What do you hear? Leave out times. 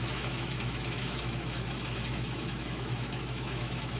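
Steady low machine hum that runs unchanged, with a few faint light clicks of spoons and scoops against the batter bowl and cupcake pans.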